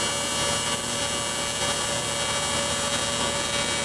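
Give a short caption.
AC TIG welding arc on aluminum: a steady electric buzz with many fixed tones, running at roughly 100 to 150 amps.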